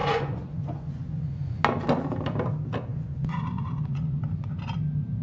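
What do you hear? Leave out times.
Metal utensils and dishes clinking and clattering on a teppanyaki counter.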